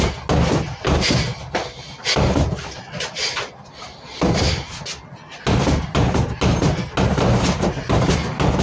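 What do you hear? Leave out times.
Strikes landing on a freestanding punching bag in quick combinations: clusters of sharp impacts with short pauses between them.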